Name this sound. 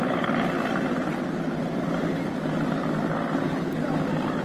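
ferry engine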